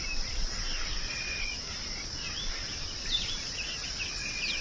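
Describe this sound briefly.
Steady high-pitched insect drone with assorted bird calls over it: short repeated whistles and quick chirps.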